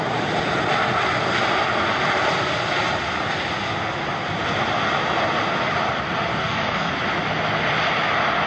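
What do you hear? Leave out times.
Jet airliner engines running loudly as an aircraft lands or taxis.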